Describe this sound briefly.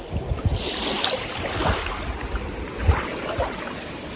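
Water sloshing and lapping close to the microphone.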